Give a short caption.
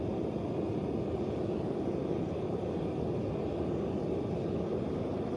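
Propane burner firing into a refractory-lined bucket foundry, a steady roar, while aluminium scrap melts in the crucible.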